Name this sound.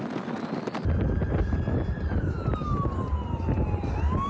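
siren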